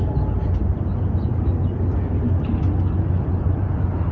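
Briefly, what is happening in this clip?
A steady low rumble with faint bird calls over it.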